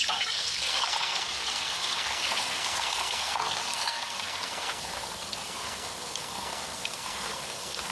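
Toothpick-skewered beef pieces going into hot oil in a wok and deep-frying: a steady sizzle with scattered crackles that starts as the meat hits the oil and stops suddenly near the end.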